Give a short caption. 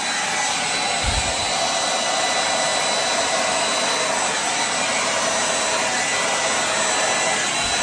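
Handheld hair dryer running steadily, a constant high whine over the rush of air, as it blows wet acrylic paint across a canvas.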